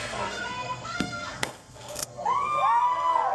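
A softball bat strikes the ball about one and a half seconds in, a sharp crack with a brief high ring. Spectators' voices run throughout, and one long loud shout of cheering follows the hit.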